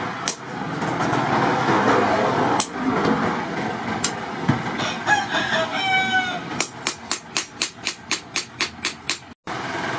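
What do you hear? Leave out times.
Hand hammer ringing on a hot steel blade laid on a steel post anvil.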